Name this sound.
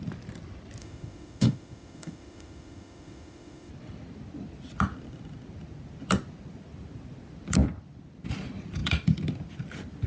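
slime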